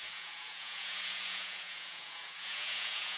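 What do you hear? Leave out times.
INGCO angle grinder running with a sanding disc pressed against a wooden hammer handle: a continuous rasping hiss over the steady motor hum, the pitch dipping slightly each time the disc bites.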